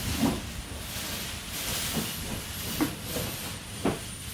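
Storm-force wind blowing hard against the house with rain on the windows, heard from indoors as a steady rushing hiss, with a few short knocks.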